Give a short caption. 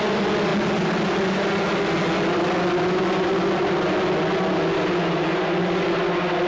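A whole field of superkarts' two-stroke engines running together at high revs, a dense mass of many engine notes wavering in pitch without a break.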